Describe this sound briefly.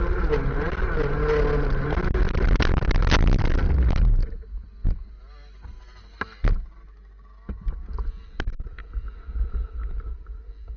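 Racing scooter's small two-stroke engine running hard, its pitch rising and falling as it accelerates and slows through the turns.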